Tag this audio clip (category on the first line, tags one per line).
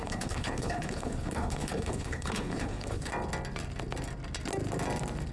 Soundscapes > Nature
electric
rain
longsample
raindrops
storm